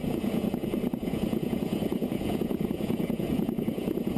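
Narrow-gauge steam locomotive No. 4 Loch running along the track on light power downhill: a steady rumble with a rapid, irregular rattle of wheels, rails and motion.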